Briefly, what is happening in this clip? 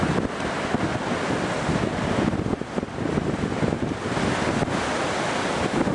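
Strong wind buffeting the microphone over a rough sea, with waves washing and breaking: a dense, steady rush of noise that swells and dips with the gusts.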